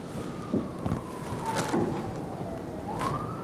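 An emergency-vehicle siren wailing: one tone that falls slowly in pitch, then sweeps back up near the end. A few soft thumps and knocks come in the first half.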